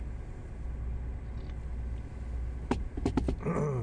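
Steady low rumble of an idling truck engine heard inside the cab. About three seconds in come a few sharp clicks, followed near the end by a short falling vocal sound from a man.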